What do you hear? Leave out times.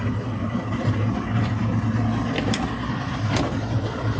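Boat engine running steadily at low speed while the towboat maneuvers with a vessel under tow, a low even hum.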